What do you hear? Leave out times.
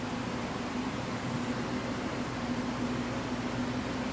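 A machine motor running steadily: an even hum under a rushing noise.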